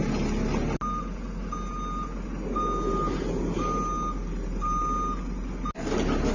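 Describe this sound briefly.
JCB 3CX backhoe's diesel engine running under load while the steel bucket scrapes and knocks through rocky soil.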